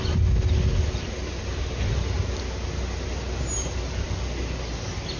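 Wind rumbling on the microphone, with a strong gust about half a second in, and faint short bird chirps over it, including a quick run of four high chirps near the end.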